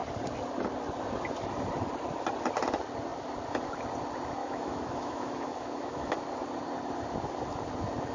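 Steady low hum of a boat engine running, with wind and water noise. A few light clicks break in, the sharpest about two-thirds of the way through.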